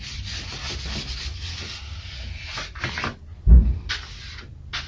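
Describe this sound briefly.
Repeated scratchy strokes and rubbing on a large sheet of cartridge paper, as willow charcoal is drawn across it and smeared by hand, with short pauses between strokes.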